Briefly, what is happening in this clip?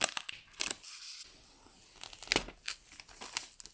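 Clear plastic wrap being peeled and torn off a cardboard headphone box by hand.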